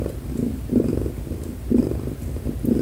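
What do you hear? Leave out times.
Mother cat purring quietly while nursing her week-old kittens.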